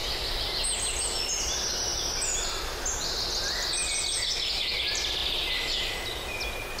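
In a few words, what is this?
birds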